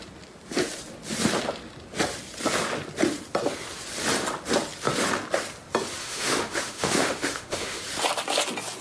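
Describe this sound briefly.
Hands working slime.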